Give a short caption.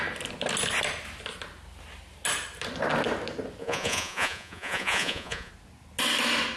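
Irregular metal knocks and clanks, about a dozen of them, from a large torque wrench being worked on a motorcycle's rear axle nut.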